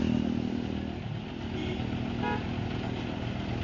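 John Deere tractor's diesel engine running at low speed as it drives down the loading ramps off a double-deck carrier truck. A motorcycle passes close in the first second, and a brief horn toot sounds about two and a half seconds in.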